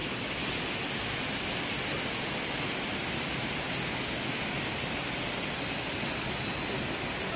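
Steady rushing of a tall waterfall pouring down a rock face, which cuts off abruptly just before the end.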